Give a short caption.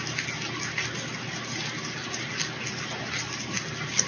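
Pork belly and garlic sizzling on a hot grill plate: a steady hiss with scattered light crackles.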